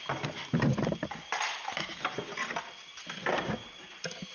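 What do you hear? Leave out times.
Wooden beehive parts and a thin metal strip being handled, picked up and set down.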